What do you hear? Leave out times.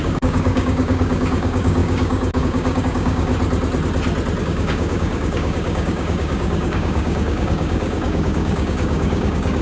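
Screw-type oil expeller press running steadily, a constant mechanical drone from its motor and screw, with scattered sharp clicks as the seed material is pressed.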